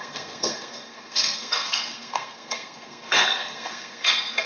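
Dishes and utensils clanking against each other in a kitchen sink while they are rinsed, a string of separate knocks with the loudest about three seconds in.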